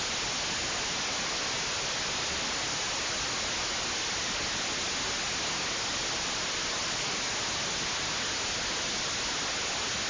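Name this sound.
static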